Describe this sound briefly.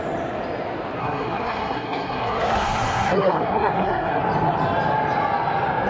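Game sound from a college basketball arena: steady crowd noise with a bouncing basketball on the hardwood.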